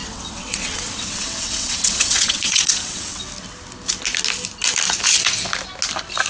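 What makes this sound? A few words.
plastic packet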